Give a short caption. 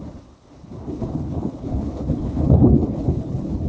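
Thunder rolling from a nearby storm.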